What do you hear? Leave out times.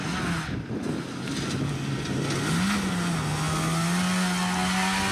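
Rally car passing at speed.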